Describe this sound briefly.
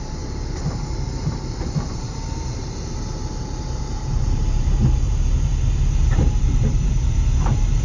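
Tow truck's diesel engine running at idle.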